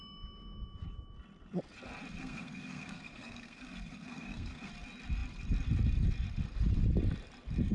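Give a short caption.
Spinning reel being cranked, a steady whir with a thin tone, while gusts of wind rumble on the microphone.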